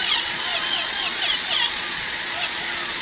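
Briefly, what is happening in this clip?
Electric sanders running on a solid-wood table top, a steady whir with a sanding hiss.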